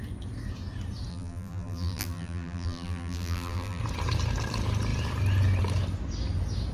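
Drinking yogurt poured from a small bottle into a plastic funnel set in a plastic bottle, a thin stream of liquid trickling down, louder in the second half.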